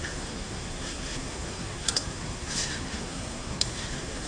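A few faint computer mouse clicks over near-silent room tone.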